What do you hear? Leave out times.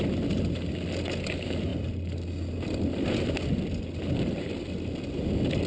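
Mountain bike riding fast down a dirt singletrack, heard from a chest-mounted GoPro: a continuous muffled rumble of tyres on dirt, broken by frequent sharp clatters and knocks from the bike over bumps.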